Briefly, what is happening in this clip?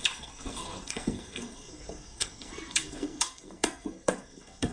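Close wet chewing and lip-smacking of a person eating smoked pork feet and rice by hand.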